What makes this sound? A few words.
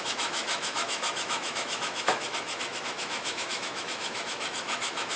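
marker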